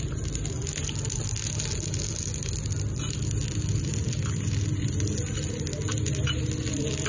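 Onion and garlic pieces sizzling on a miniature iron tawa heated over glowing charcoal, a steady hiss with scattered crackles.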